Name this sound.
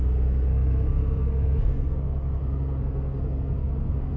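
bus engine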